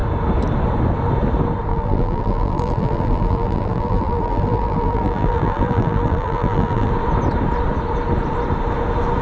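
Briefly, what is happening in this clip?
Wind rushing over the microphone of a rider cruising downhill on an e-bike.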